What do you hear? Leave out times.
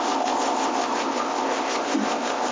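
Roll-fed label finishing machine running steadily, with a fast, even ticking over a constant mechanical hum as the label web feeds through.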